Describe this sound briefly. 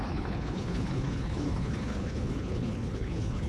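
Steady rushing noise of a river rapids ride's water channel with rumble on the camera microphone, and indistinct voices.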